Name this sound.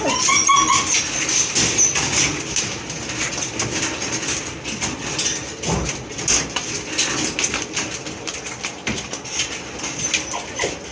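puppy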